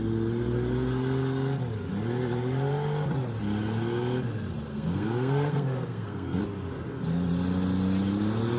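Demolition derby car engines revving up and falling back again and again, their pitch rising and dropping every second or so as the cars drive and ram in the arena.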